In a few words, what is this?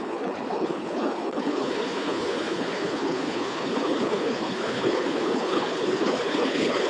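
rushing noise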